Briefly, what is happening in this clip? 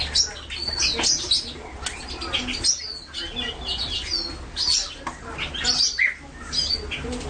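Several caged birds chirping and twittering in a stream of short, quick, high notes, with a steady low hum underneath.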